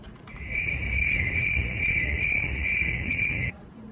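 Wire whisk beating cupcake batter in a stainless steel mixing bowl: the bowl rings with a steady high tone while the whisk strokes pulse about two and a half times a second. The sound cuts off suddenly shortly before the end.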